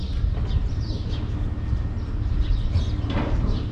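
Small birds chirping repeatedly in quick, high, falling notes, over a steady low rumble.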